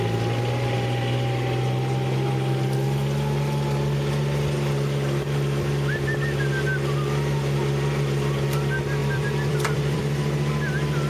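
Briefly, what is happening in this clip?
Vehicle engine running steadily under load, climbing a steep dirt vineyard track.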